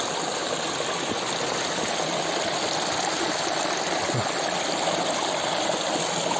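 Small mountain stream running steadily through grass and stones, a continuous even rush of water.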